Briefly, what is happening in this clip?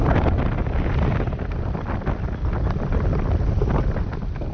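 Strong wind buffeting the microphone.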